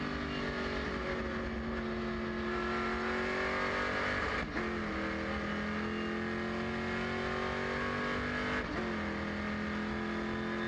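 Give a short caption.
A Stock Car Brasil race car's V8 engine at full throttle, heard from inside the cockpit.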